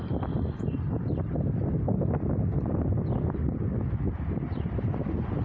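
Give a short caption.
Outdoor background noise.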